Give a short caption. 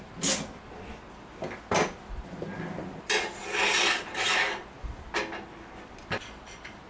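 Hand assembly of a sheet-steel welding cart: a run of quick rasping strokes as a caster's bolt is screwed in.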